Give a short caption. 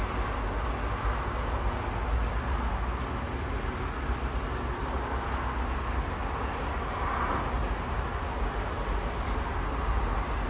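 Strong wind buffeting the microphone in a gusty low rumble, over a steady hum of distant city traffic.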